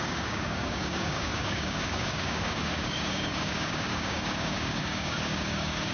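Small motorcycle engines running at low speed as the bikes move through flood water, over a steady rush and slosh of water. The engine hum grows louder toward the end as a motorcycle comes close.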